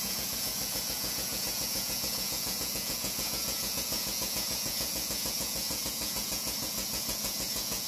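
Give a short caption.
A 48-inch vertical wood bandsaw running steadily while a log is fed through it lengthwise, with a dense low drone and a steady high whine.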